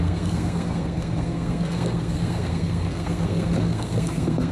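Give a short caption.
A steady low motor hum over a noisy background.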